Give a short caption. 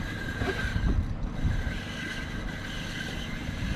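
Wind buffeting the microphone on an open boat at sea, a constant low rumble with gusty swells, over a faint high whine that comes and goes.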